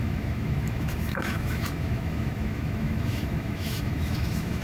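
Paper pages of a poster booklet being turned by hand: one short, sharp paper snap about one and a half seconds in, then a few faint rustles.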